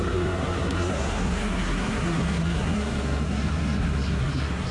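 A steady low rumble of distant traffic, with a faint engine hum in the middle. Near the end there is a run of about four short, high chirps.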